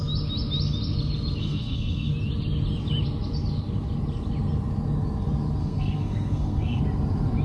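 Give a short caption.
Ambient background soundtrack: a steady low drone with held tones.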